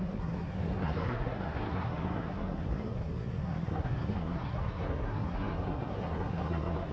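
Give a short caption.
Benelli TNT 25's single-cylinder engine running under way, its note holding steady for stretches and shifting pitch a few times as the speed changes, with a steady rush of wind noise.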